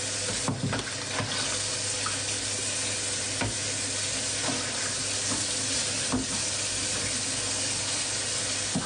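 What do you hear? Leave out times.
Kitchen tap running into a stainless-steel sink while dishes are washed.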